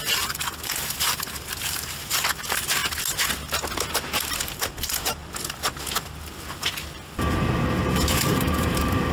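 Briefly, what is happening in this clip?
Foam-bead slime (floam) being squeezed and kneaded by hand, giving dense crackling and popping clicks.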